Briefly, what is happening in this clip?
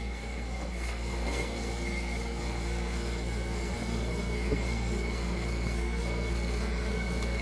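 Steady room hum and hiss with a thin, high, steady whine and a low hum under it, broken by a few faint clicks.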